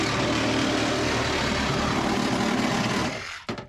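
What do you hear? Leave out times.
Cordless reciprocating saw with a demolition-grade blade running hard as it cuts through the pickup truck's roof pillar.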